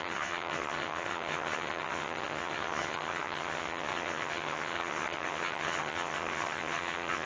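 Steady rain-like patter of many small taps.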